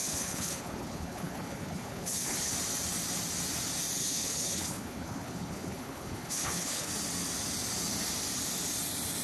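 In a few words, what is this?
paint spray gun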